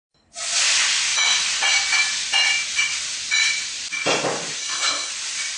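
Stainless-steel dog bowl clinking and ringing briefly, again and again, as an English springer spaniel carries it in its mouth across a tiled floor, over a steady hiss. The sound starts about half a second in.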